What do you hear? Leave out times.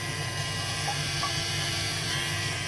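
Electric hair clippers running with a steady low buzz while trimming a cat's long fur.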